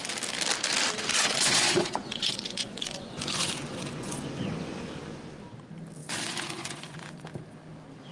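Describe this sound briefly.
Crinkling and rustling of packaging handled in the hands as a prescription pill bottle is unwrapped and opened.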